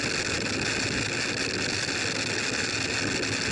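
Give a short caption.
Steady wind rush and tyre noise on the microphone of a camera mounted on a moving bicycle, an even rumble and hiss with no breaks.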